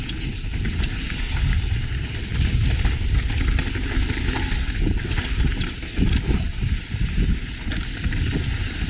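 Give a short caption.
Mountain bike riding downhill on a rocky gravel trail: knobby tyres rumbling and crunching over loose stones, with continuous rattling and clattering from the bike.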